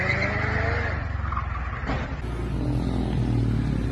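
Supercar engine revving hard as the car accelerates away, its pitch climbing through the first second and then fading. After a cut about two seconds in, a steady low rumble.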